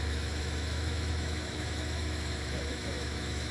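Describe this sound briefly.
Steady low droning hum with no bangs or bursts; no firework goes off.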